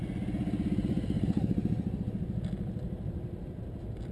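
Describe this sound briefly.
Motorcycle engine idling steadily.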